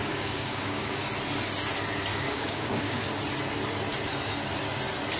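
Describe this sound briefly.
Vacuum cleaner running steadily, its brush nozzle drawn over a tumble dryer's lint filter to suck the lint out, with a few sharp clicks along the way.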